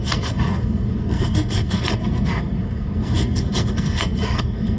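Small paring knife slicing through a raw yellow onion: a scratchy rasp of the blade through the layers, with irregular crisp clicks as cuts go through, over a steady low hum.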